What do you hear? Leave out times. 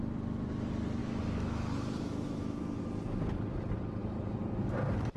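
Kubota Z482 two-cylinder diesel of an Aixam microcar, running with its power restriction removed.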